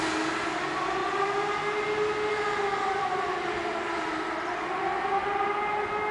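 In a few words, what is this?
siren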